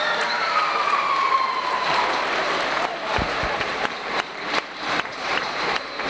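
A school audience of children cheering with a long high-pitched cheer that slowly falls in pitch, then clapping from about two seconds in.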